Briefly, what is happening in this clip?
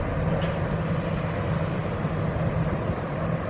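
Steady low drone of a passing ro-ro cargo ship's engines, a constant deep hum under a rushing noise.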